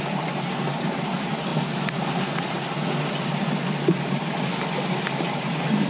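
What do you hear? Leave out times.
Steady hiss of rainwater running and trickling into a roadside drain, with a few faint clicks.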